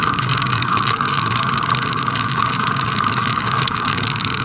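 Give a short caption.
Steady rolling noise of a bicycle on packed snow, picked up by a camera mounted on the bike, with a few sharp clicks from rattles over bumps in the later part.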